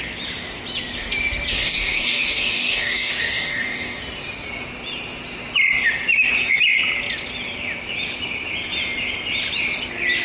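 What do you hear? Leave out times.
Birds singing.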